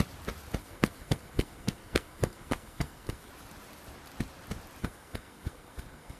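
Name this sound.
hand tapping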